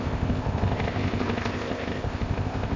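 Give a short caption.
ATV engine running steadily under way, with a few clicks and rattles over it.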